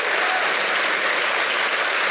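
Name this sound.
audience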